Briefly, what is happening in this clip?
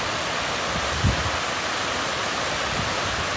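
Steady rushing of a fast mountain river.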